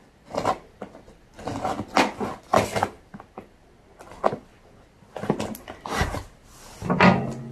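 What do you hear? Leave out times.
Adhesive tape being picked at and peeled off a cardboard parcel, in irregular short bursts of rustling and tearing with sharp clicks and pauses between.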